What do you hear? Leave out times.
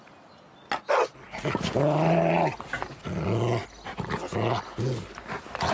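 Large shaggy black dog growling.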